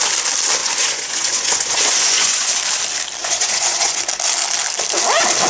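A bag being handled: rustling and crinkling, a steady run of small crackles.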